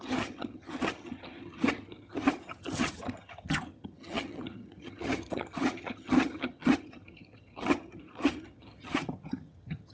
Sound effects > Human sounds and actions
Food - Eating a fruit
Eating an apple in ASMR style. The apple's skin is thick, which creates cracking sounds. * No background noise. * No reverb nor echo. * Clean sound, close range. Recorded with Iphone or Thomann micro t.bone SC 420.
Adam, apple, asmr, bite, biting, chew, chewing, crunch, crunching, eat, eating, Eve, figg, food, fruit, health, healthy, kitchen, miam, mouth, munch, munching, nature, picnic, snack, teeth, yum, yummy